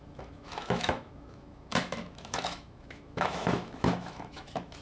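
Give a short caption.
Mobile phones being handled and set down one after another on a table: a series of sharp clacks, with several stretches of rustling and crinkling as plastic is handled.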